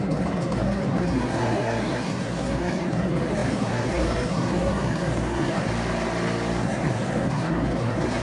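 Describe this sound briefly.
Penagos PE1200 forage chopper running steadily with a constant low mechanical hum, its cutter chopping the green fodder being fed into it, with a hiss that rises and falls as the feed goes in.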